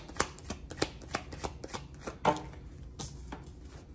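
A tarot deck being shuffled by hand: a run of quick, irregular card snaps and slaps, several a second, the sharpest about two and a half seconds in.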